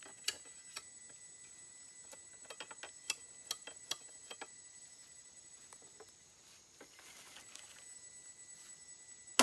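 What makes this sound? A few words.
machete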